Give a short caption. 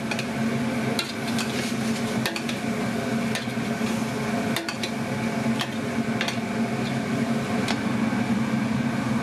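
A steady kitchen machine hum runs throughout.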